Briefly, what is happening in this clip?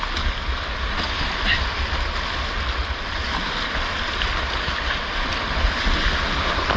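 Whitewater rushing and splashing around a kayak, heard through a GoPro with wind rumble on the microphone.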